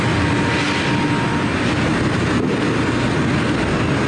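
A steady low rumbling drone with a faint hum held through it.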